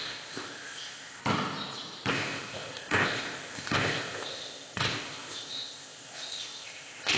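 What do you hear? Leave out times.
A basketball bouncing repeatedly on a concrete court.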